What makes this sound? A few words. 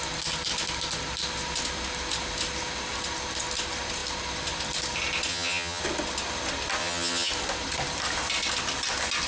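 cable handling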